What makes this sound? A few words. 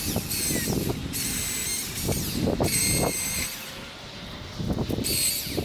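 chainsaw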